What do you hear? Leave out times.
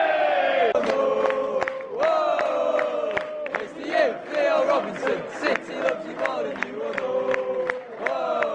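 Football supporters singing a chant together, clapping in time.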